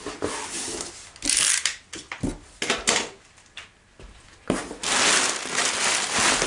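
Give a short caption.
A cardboard shipping box being cut open and unpacked by hand: packing tape slit and pulled, cardboard flaps folded back, and plastic air-cushion packing crinkling and rustling as it is lifted out. Irregular scrapes and knocks, with a few longer stretches of rustling.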